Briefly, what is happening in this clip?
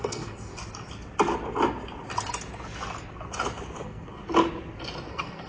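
Scattered light clicks and taps, quiet.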